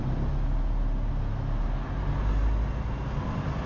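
Semi-truck diesel engine running with a steady low drone, heard from inside the cab as the truck rolls slowly.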